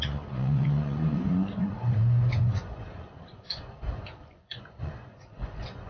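Close-up eating sounds from people eating rice and fried chicken with their fingers: scattered sharp smacks and chewing clicks. Under them is a low hum in the first few seconds that rises slightly in pitch before ending in a brief, louder low tone.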